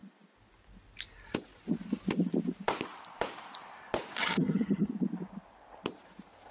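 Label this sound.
firework cake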